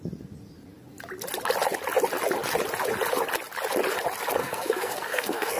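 Water sloshing and trickling in a plastic tub as a hand scrubs a muddy toy under the surface. It starts about a second in.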